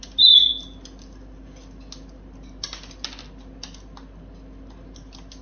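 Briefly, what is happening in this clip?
Timneh African grey parrot giving three short calls.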